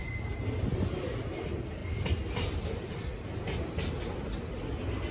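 Loaded container wagons of a freight train rolling past at close range: a steady low rumble from the wheels on the rails, broken by irregular clicks as the wheels pass over rail joints.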